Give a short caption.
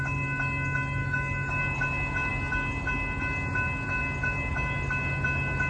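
Railroad grade-crossing warning bell ringing in quick, evenly spaced dings, signalling that the crossing has been activated for an approaching train, over a low steady drone.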